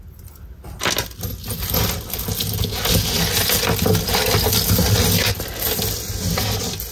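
Metal necklace chains and small metal beads jingling and clinking as they are handled and untangled by hand, starting about half a second in.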